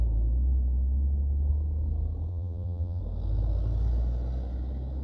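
A truck's diesel engine labouring slowly up a steep climb in low gear, a steady low drone.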